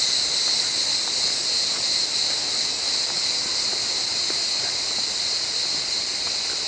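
Steady, high-pitched drone of an insect chorus, without a break.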